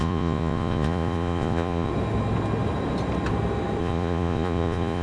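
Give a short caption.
Boeing 747-200 flight deck noise on the ground: a steady rumble and hiss with several steady whining tones from the engines and cockpit equipment, and a few faint clicks.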